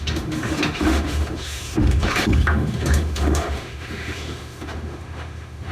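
Water running from a bathroom sink tap while hands scoop and splash it onto a face to wet the beard before lathering, with a couple of louder splashes about two seconds in.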